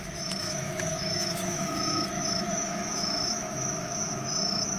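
Crickets chirping at night: short, high chirps repeating about twice a second over a steady, fainter hum.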